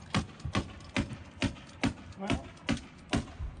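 Hammer tacker (hammer stapler) driving staples through plastic sheeting into a wooden raised-bed frame: about nine sharp, evenly spaced strikes, a little over two a second, stopping near the end.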